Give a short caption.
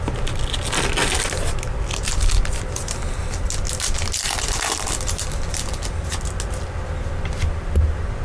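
Baseball card pack wrappers being torn open and crinkled, with the cards handled.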